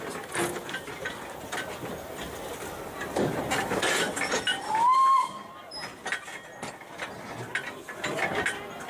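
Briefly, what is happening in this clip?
Narrow-gauge steam train passing close by.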